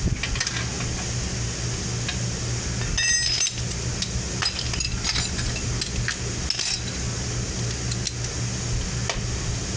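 Wrench clinking against the motorcycle exhaust's mounting bracket and bolts: scattered light metallic clicks, with a short ringing clink about three seconds in, over a steady low hum.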